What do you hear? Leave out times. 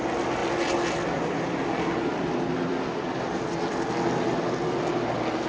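Super late model race cars' V8 engines running on the track, a steady loud drone of several engines whose pitch drifts up and down a little as they lap.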